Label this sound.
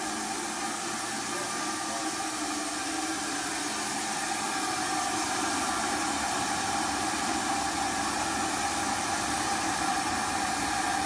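industrial machine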